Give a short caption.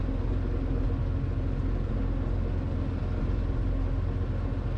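Fishing boat's engine running with a steady low drone, heard from on board.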